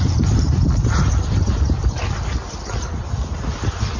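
Footsteps on a paved cemetery path, uneven light steps, with wind rumbling on the microphone; the sound fades toward the end.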